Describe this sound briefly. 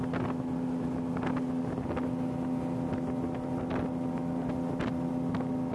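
A boat's engine running steadily at one pitch while under way, with irregular splashes of water against the hull.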